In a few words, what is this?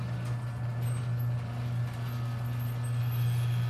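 motor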